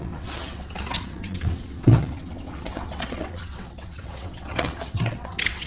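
Dogs sniffing and snuffling as they move about on a concrete floor, with scattered soft clicks and one louder low thump about two seconds in.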